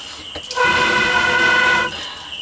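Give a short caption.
Someone blowing hard through a long blowpipe into the firebox of a clay wood-fired stove to kindle the fire.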